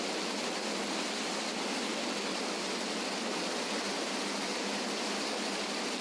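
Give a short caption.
Small river waterfall cascading over rocks into a pool: a steady, unbroken rush of water with no deep rumble.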